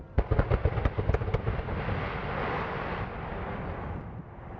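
Fireworks: a quick string of sharp cracks in the first second and a half, followed by a crackling hiss that swells and then fades out about four seconds in.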